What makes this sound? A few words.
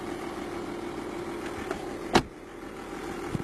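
car engine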